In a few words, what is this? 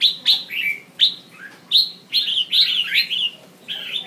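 bulbul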